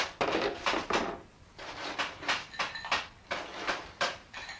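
A quick run of knocks and clatters of hard objects handled on a table, several a second, with a short ringing clink about three seconds in.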